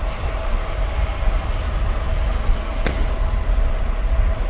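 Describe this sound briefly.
Riding a bicycle along the road: wind on the microphone and tyre noise.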